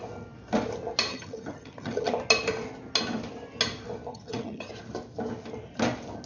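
A wooden spatula stirring and turning sweet potato slices in a nonstick pot, knocking and scraping against the pot in about ten irregular clacks.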